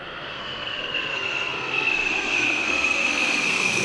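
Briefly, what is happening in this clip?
Small twin-engine business jet on final approach passing low overhead.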